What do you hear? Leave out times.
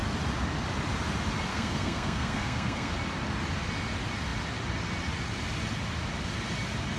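Steady low rumble of city background noise, with no distinct events.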